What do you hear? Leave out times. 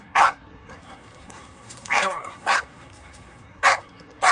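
A dog barking.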